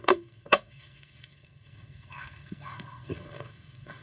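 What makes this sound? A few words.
dog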